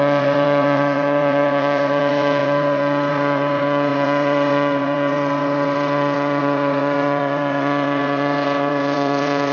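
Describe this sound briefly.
Cessna floatplane's engine and propeller at full takeoff power, a steady unchanging drone, as the overloaded plane runs across the water on its floats, unable to lift off.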